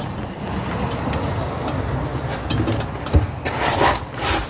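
Rubbing and small clicks of a gloved hand working a new headlight bulb into the back of a Vauxhall Corsa's headlight unit, over a low rumble. There is a single knock about three and a half seconds in.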